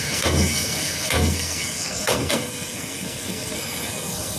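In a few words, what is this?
hammer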